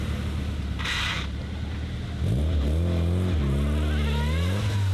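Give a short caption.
A sixth-generation Honda Civic coupe revving hard and pulling away with wheelspin, its engine note climbing again and again.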